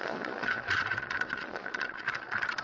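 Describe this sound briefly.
Airflow buffeting the microphone of a hang glider's wing-mounted camera during the low final approach, with many sharp crackles.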